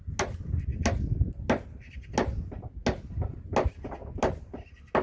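A hand tool striking wood in steady, evenly spaced blows, about three every two seconds.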